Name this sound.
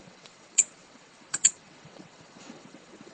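stylus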